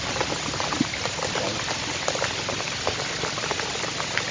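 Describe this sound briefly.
Steady heavy rain falling, with many separate drops ticking close by.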